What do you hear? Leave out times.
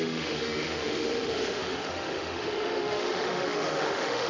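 A pack of speedway motorcycles, 500 cc single-cylinder methanol engines, racing flat out round the track, loud and steady.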